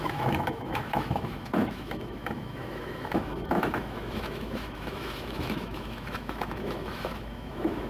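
A few faint, scattered clicks and taps over a low background hum, the clearest a little under one and a half seconds in and around three and a half seconds in.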